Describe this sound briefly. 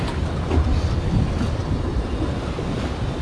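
Steady low rumble of wind buffeting the microphone on an open boat deck, with no distinct sharp sounds.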